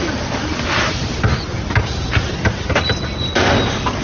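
Several faint, separate sharp clicks and knocks of hand tools being handled, the loudest one about three seconds in.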